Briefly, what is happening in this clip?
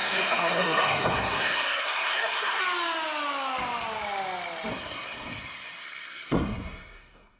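Handheld electric power tool cutting fiberglass.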